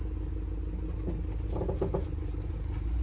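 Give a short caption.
Supercharged Chevy square-body pickup's engine heard from inside the cab.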